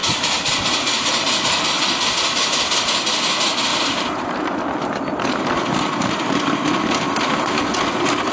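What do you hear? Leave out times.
7¼-inch gauge live steam locomotive running along its track, its exhaust and running gear giving a fast, even beat of chuffs and clicks.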